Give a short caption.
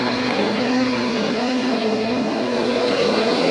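Airbus A330-941 (A330neo) jet engines, Rolls-Royce Trent 7000s, at takeoff thrust during the takeoff roll: a steady roar that slowly fades as the airliner moves away.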